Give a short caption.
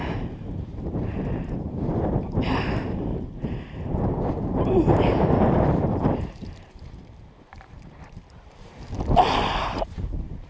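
Deep snow crunching and packing under gloved hands and knees, with jacket rustling, as a person struggles on all fours to push herself up.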